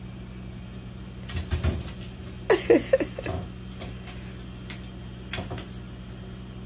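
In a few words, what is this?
cat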